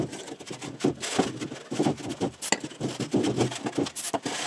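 Irregular hand scrubbing and rubbing on a greasy part, with light clinks and knocks, as it is cleaned with degreaser.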